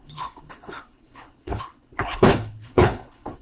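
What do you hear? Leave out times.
A man's pained breathing and small vocal noises from the burn of ghost pepper chips, mixed with rustling and a few loud knocks as he shifts about.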